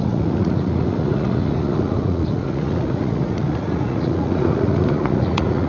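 Steady low engine rumble from a distance, with a few faint clicks near the end.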